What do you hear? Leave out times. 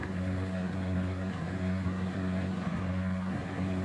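Kubota rice combine harvester's diesel engine running steadily at working speed while it cuts through the rice, a low even drone.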